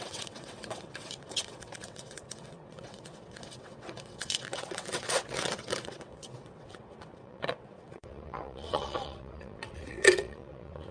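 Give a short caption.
Plastic packaging crinkling and rustling.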